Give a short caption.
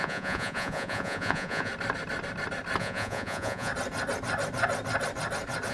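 Wicked Edge guided sharpener's paddle-mounted stones scrubbed back and forth along a clamped paring knife's edge, a steady rasping, to raise a burr.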